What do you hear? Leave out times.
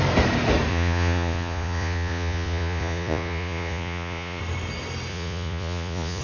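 KiHa E130-series diesel railcar pulling away from the platform: its diesel engine drones low, shifting in steps, with faint wheel squeal, and the sound fades steadily as the train moves off.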